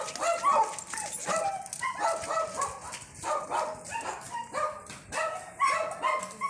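A dog yipping and barking over and over in short, high-pitched calls, about two a second.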